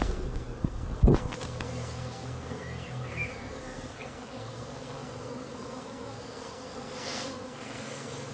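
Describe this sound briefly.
Honeybees buzzing in a steady hum at a row of wooden hives.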